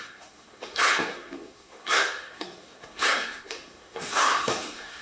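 A man's forceful exhalations in a steady rhythm, one sharp breath with each spin of a Bulgarian bag, about once a second. A thud comes right at the end as the bag is set down on the mat.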